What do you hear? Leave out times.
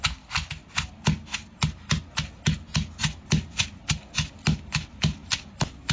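Stone pestle pounding fresh chilies and dried shrimp in a granite mortar.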